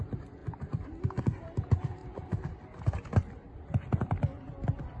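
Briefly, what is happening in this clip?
Hoofbeats of a show-jumping horse cantering on a sand arena, coming as dull thuds in uneven groups.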